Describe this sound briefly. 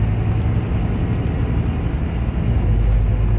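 Scania KUB single-deck city bus heard from inside the passenger cabin while driving: a steady low engine drone with road noise. The engine note shifts a few times as the bus changes speed.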